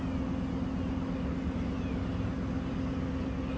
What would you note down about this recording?
Dunkerque, Port Freycinet, Mole 4, noises from repair docks across the basin. 2 x Rode NT2A, RME Quadmic, EMU 1616.